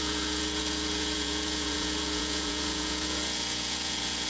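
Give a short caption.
Starbucks Barista (Saeco) espresso machine's pump buzzing steadily while brewing a double shot of espresso.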